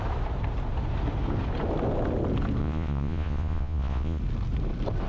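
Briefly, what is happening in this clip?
Heavy wind buffeting a motorcycle-mounted action camera's microphone while riding, a steady loud rumble with a small 125 cc bike's engine buried underneath.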